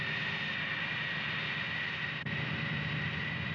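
Jet engine running steadily on the flight line: a high-pitched turbine whine over a rushing roar.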